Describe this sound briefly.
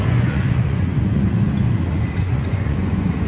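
Road traffic passing close by.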